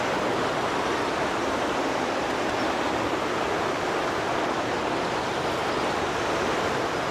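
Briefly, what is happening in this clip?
Shallow, rocky river rushing steadily over rapids: a constant, even wash of moving water.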